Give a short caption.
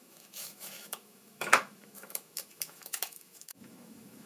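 Hands handling a clear plastic RC servo box: scattered rustles and light plastic clicks.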